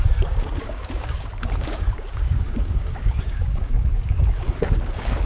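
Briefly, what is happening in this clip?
Wind buffeting the camera microphone in uneven gusts, over small waves lapping against a rocky shoreline.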